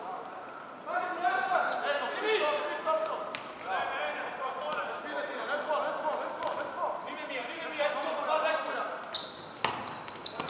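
Futsal players' shouts and calls echoing around a large sports hall, with a couple of sharp thuds of the ball being struck, one about three and a half seconds in and one near the end.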